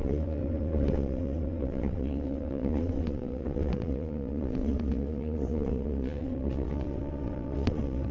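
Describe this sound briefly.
Steady low rumble of a CAF Class 195 diesel multiple unit under way, heard from inside.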